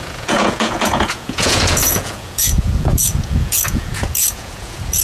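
Quarter-inch socket ratchet being clicked in short rasping bursts, about one every half to three-quarters of a second, with footsteps on concrete.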